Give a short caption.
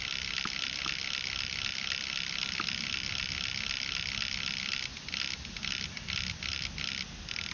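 Xiegu X5105 transceiver's built-in automatic antenna tuner tuning on 40 metres.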